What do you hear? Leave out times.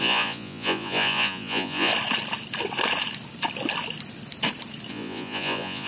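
Hoe blade chopping into waterlogged rice-paddy mud to turn the soil. Irregular wet slaps and squelches come with splashes of muddy water as the blade goes in and is pulled back.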